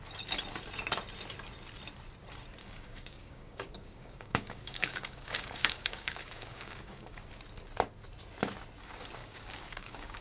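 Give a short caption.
Dyed gym chalk slices and blocks crushed and crumbled by hand: dry crunching and crackling as the chalk breaks down into powder, with sharp snaps scattered throughout.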